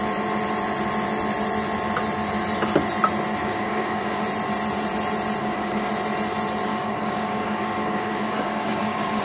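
Steady whirring hum of an A/C service vacuum pump running, holding the car's air-conditioning system under vacuum. A few light clicks come about one and a half to two and a half seconds in.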